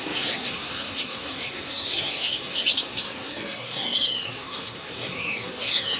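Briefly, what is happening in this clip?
Small aviary finches and canaries chirping and calling together in many overlapping short notes.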